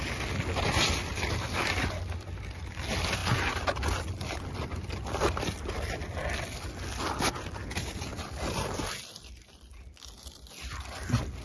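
Irregular rustling and crunching of cucumber vines and footsteps as someone moves between the rows, with a short lull about nine and a half seconds in.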